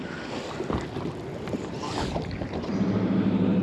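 Wind and water noise with a few light knocks, then about three seconds in a steady low electric hum starts: the bow-mounted trolling motor pushing the small boat along.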